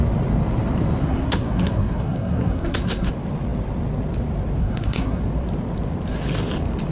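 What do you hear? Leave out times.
Cooked crab being pulled apart by hand and eaten: irregular sharp clicks and cracks of shell breaking, with chewing, over a steady low rumble.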